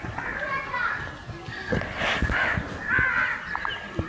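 Children's and adults' voices chattering in the background, with two sharp knocks close together about two and a half seconds in and a lighter pair near the end, from bricks being handled during bricklaying.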